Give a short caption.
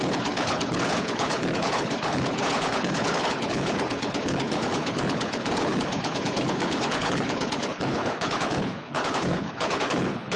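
Shipboard naval guns firing.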